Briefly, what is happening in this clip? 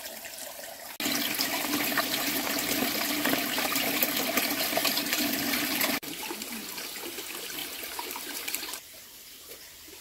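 Shallow stream water trickling and lapping, with a few faint clicks and light splashes.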